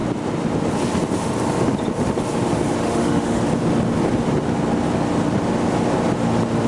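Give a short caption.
Jet boat engine running steadily at cruising speed over a constant rush of water and wind, its note shifting slightly a few times, with brief hissy gusts now and then.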